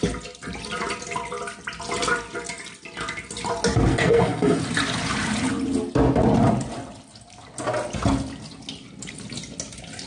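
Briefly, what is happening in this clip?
Tap water running into a steel pot in a stainless steel sink while raw chicken pieces are rubbed and rinsed by hand, with uneven splashing that swells and falls in bursts.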